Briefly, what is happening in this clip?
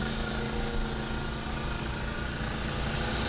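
An engine running steadily at idle, an even note with a regular low pulse.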